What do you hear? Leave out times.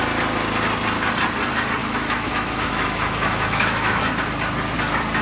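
Honda GX270 single-cylinder engine running a portable concrete mixer with its drum turning.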